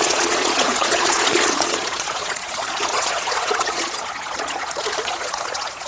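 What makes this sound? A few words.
river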